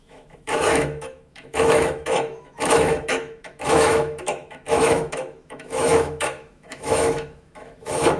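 Round file rasping through the finger ring of a 5160 steel karambit blank held in a vise, smoothing out the rough-cut hole. Seven strokes about a second apart, each carrying a ringing note from the steel.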